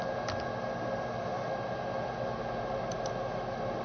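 Steady fan hum with a few light keyboard clicks, two near the start and two more about three seconds in.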